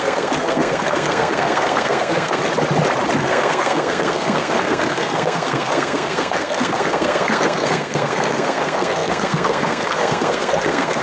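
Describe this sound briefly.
Water rushing steadily through a breach in a beaver dam of sticks and mud, pouring out into a shallow stream.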